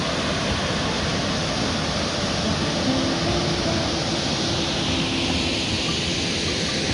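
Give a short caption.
Waterfall pouring over rock steps into a pool: a loud, steady rush of falling water.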